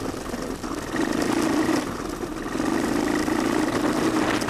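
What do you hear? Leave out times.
A 1982 Honda ATC185S three-wheeler's single-cylinder four-stroke engine running as it is ridden, its note rising and falling in pitch with the throttle.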